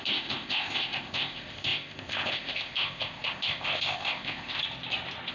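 Folding metal gate being pushed on its small wheels, the rollers and hinged panels giving an irregular run of quick clicks and rattles.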